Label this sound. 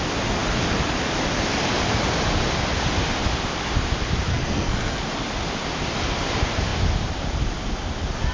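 ocean waves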